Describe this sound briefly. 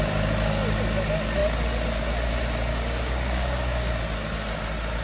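An off-road 4x4's engine running under load while an electric winch motor whines, reeling in its cable to pull the vehicle up a steep bank.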